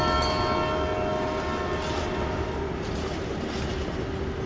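Train horn blowing one held blast for about two seconds, then the steady rushing rumble of a running train.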